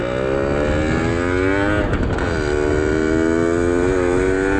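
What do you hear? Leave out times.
1977 Yamaha DT100's 100cc two-stroke single-cylinder engine pulling away and running through the gears with two riders aboard.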